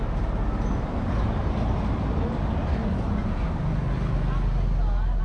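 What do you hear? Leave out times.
A motor vehicle engine running close by, its low hum shifting in pitch a few times, over general road-traffic noise.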